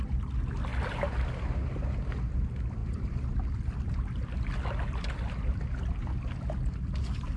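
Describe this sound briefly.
Sea water washing against the rocks of a breakwater, swelling into a few hissy surges, over a steady low rumble.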